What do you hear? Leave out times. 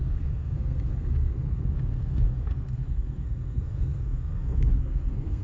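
A car driving slowly on a gravel dirt road: a steady low rumble of engine and tyres, with a few small ticks from stones and a steady high hiss above it.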